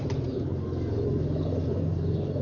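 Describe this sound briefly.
Domestic pigeons cooing, with low voices murmuring alongside.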